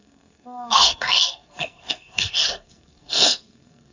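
A person whispering in short, breathy bursts that start about a second in, after a near-silent moment.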